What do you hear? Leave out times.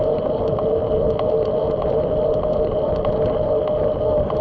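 Riding noise of a bicycle on asphalt: a steady hum of tyres and wind.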